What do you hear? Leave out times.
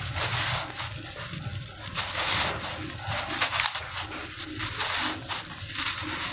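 Hands digging into and crumbling clumps of dry, gravelly dirt, making a continual irregular gritty crunching and rustling as the soil and small stones break up and fall.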